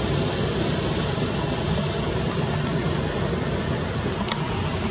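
Steady low outdoor rumble, with one sharp click about three-quarters of the way through.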